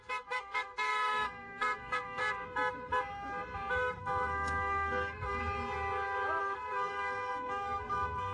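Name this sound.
car horn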